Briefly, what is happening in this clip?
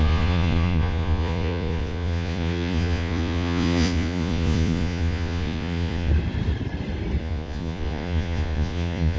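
Freight train wagons rolling past on the rails: a steady heavy rumble of wheels.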